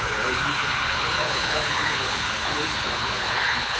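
HO scale freight train running on the layout, a steady whirring rolling noise from the cars on the track, with indistinct voices in the room.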